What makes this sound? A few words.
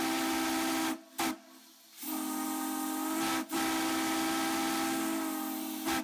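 steam whistle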